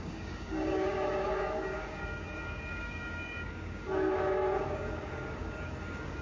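Multi-tone horn of an Amtrak Capitol Corridor F59PHI diesel locomotive sounding a long blast and then a short one, the pattern of a grade-crossing signal, over the low rumble of the passing train.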